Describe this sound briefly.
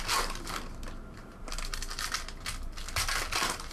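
Foil wrappers of 2016 Panini Contenders Draft Picks card packs being torn open and crinkling.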